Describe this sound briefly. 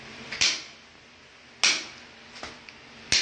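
Claw hammer tapping a nail held upright on floor tile.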